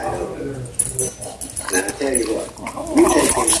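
Dog whining softly in a string of short whimpers that rise and fall in pitch while it waits for a treat held out in front of it.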